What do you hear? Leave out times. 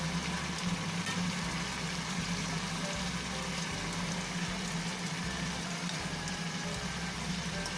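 Tomato sauce simmering and sizzling in a nonstick pan around pieces of fried fish, over a steady low hum.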